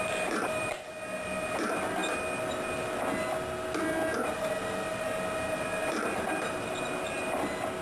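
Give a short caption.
Fargo C50 ID card printer printing a test card.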